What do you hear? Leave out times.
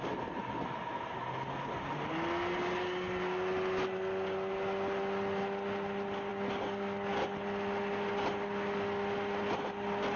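1986 Yamaha 30 hp two-stroke outboard motor revving up as the throttle is opened.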